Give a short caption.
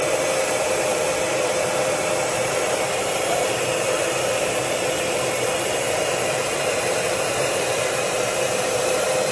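A fan-driven electric motor, like a blower or vacuum, running steadily as a loud rushing hiss with a constant hum.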